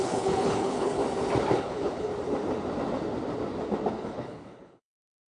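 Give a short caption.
Kintetsu limited express electric train running past along the platform, wheels clattering over rail joints under a steady hum of several tones.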